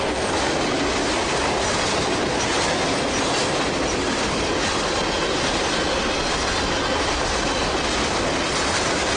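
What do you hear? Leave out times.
Freight train cars rolling past close by: a steady, loud rumble with the clatter of steel wheels on the rails, unchanging in level throughout.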